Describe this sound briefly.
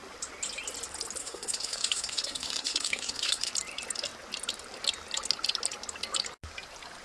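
Shallow rocky stream trickling steadily.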